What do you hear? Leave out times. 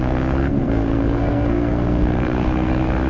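KTM Duke 390 single-cylinder engine through an aftermarket exhaust under hard acceleration.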